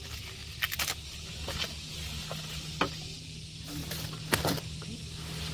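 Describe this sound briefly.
Sugarcane stalks being chopped with a blade: about ten sharp, irregularly spaced strikes, some in quick pairs.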